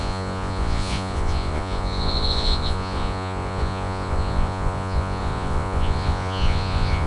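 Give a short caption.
Steady low rumble of wind and moving water around a small wooden boat.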